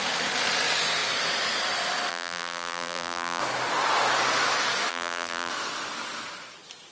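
A vehicle passing by, its rushing noise swelling to a peak about three and a half seconds in and fading out about six and a half seconds in. A few faint clicks follow near the end.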